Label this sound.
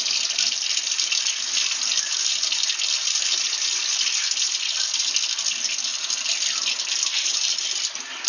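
water tap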